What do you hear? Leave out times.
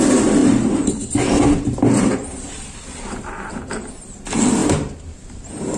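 Small speakers being slid across and set down on a plastic cutting mat.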